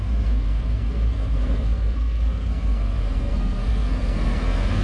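Engines of classic cars and a pickup running at low speed as they pull out of a lot, a steady low sound without clear revving.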